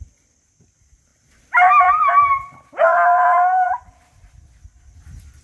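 Beagle hound baying as it runs a rabbit's scent: two long drawn-out howls of about a second each, the first wavering in pitch, the second held steady.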